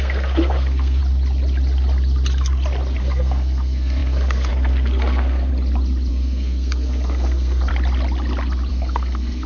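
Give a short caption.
River current swirling and splashing around a wading angler's legs.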